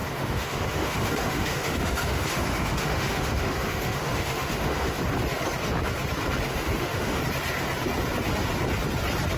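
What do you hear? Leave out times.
ALCO WDG3A diesel locomotive's 16-cylinder engine chugging under power, over the steady running noise of a moving train with wheels clattering on the rail joints.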